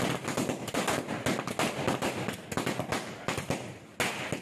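A 100-wala string of firecrackers going off: a rapid chain of sharp bangs, many a second, easing briefly about four seconds in before another loud burst.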